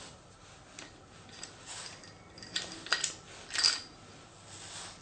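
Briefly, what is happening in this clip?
3D-printed plastic star knobs and wooden knobs with steel bolts being handled: irregular clicks and clatters as they are picked up, knocked together and set down on a tabletop.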